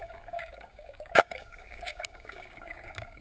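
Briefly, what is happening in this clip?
Water splashing and sloshing around the camera at the surface.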